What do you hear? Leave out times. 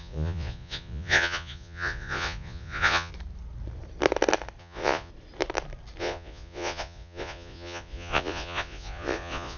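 Hard, brittle white sticks being bitten and crunched close to the microphone.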